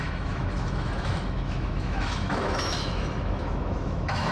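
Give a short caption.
Steel scaffolding being dismantled: metal parts scraping and knocking.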